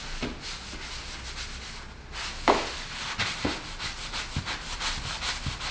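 Doodlebug scrubbing pad on a pole rubbed back and forth over wet, pre-sprayed ceramic tile and grout, a faint repeated scrubbing in short strokes as the edges are agitated. There is one brief louder squeak about two and a half seconds in.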